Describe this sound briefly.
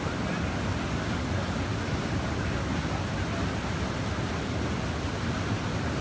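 Steady rushing of water through a small hydroelectric turbine as it drives an alternator under load.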